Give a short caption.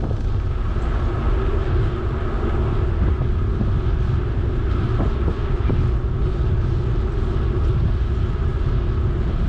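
Wind rushing over the microphone of a camera on a moving bicycle, with the steady rumble of tyres on the paved path.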